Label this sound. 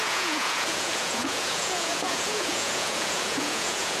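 rushing water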